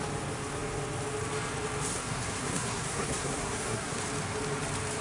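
Steady mechanical hum with one constant tone, with a few faint clicks of metal tongs turning broccoli on a barbecue grill grate.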